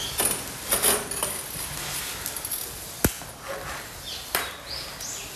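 Small twig fire in a steel fire pit crackling as the kindling catches, with scattered sharp pops and one loud crack about halfway through. Small birds chirp faintly near the end.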